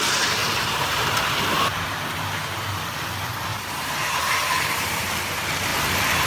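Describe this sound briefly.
Tri-ang R.159 model diesel locomotive and its train running along the track.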